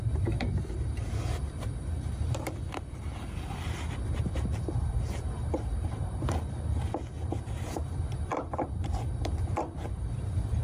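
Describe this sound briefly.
Cleaning a boat hull fitting with an alcohol spray bottle and a microfiber towel: scattered short clicks and scrapes of handling and wiping.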